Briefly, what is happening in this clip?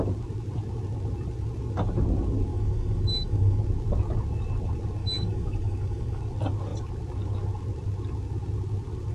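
Towboat engine running at low speed under tow, a steady low drone.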